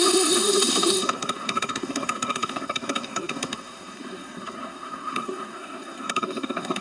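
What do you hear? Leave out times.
Scuba diver breathing through a regulator underwater.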